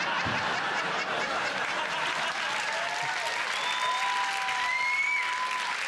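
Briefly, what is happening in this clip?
Large theatre audience applauding steadily.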